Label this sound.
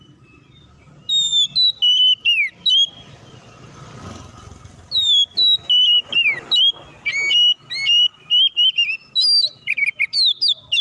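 magpie-robin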